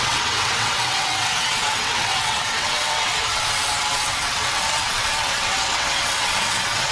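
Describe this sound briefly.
A hand-forged leaf-spring steel axe blade being sharpened by hand on a whetstone: repeated irregular scraping strokes of steel on stone.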